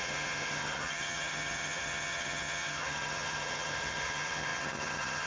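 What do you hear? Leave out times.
Small electric gear pump circulating water through an ultrasonic cleaner bath with the cleaner running: a steady electric buzz made of several held tones.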